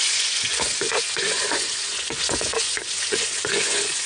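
Chopped vegetables sizzling in hot oil in a wide wok while a wooden spatula stirs and tosses them, with frequent short scrapes and knocks over a steady hiss: a quick stir-fry.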